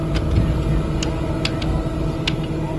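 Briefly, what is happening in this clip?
Fire truck aerial tower in operation: the engine and hydraulics run with a steady hum and a constant tone while the HP95 platform is lowered.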